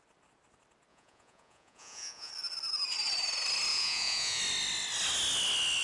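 Whistling firework: faint sputtering, then about two seconds in a loud shrieking whistle over a hissing spray of sparks. The whistle's pitch falls steadily as it burns.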